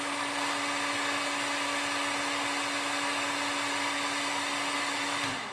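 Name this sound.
heat gun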